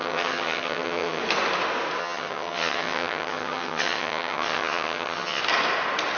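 Children's ice hockey in an indoor rink: a steady scrape and hiss of skate blades on the ice, with sharp clacks of sticks and puck now and then.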